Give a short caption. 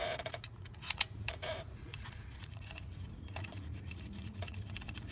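Gloved hands working a plastic electrical connector back onto a GDI engine's high-pressure fuel pump: scattered small clicks and rustles.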